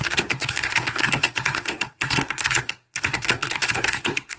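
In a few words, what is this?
mechanical keyboard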